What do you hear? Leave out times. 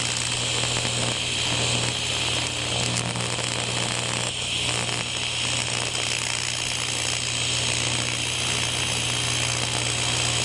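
AC TIG welding arc buzzing steadily on a cast aluminum part, a constant hum with a hiss over it. The aluminum is oil-contaminated, and the weld is hard to get to take.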